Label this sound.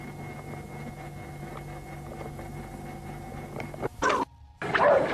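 dog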